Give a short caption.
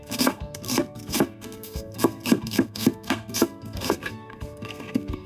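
Large kitchen knife chopping a white onion into strips on a plastic cutting board.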